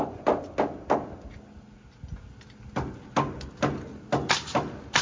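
Hammer striking nails into wooden deck framing, quick regular blows at about three a second that pause about a second in and start again a couple of seconds later.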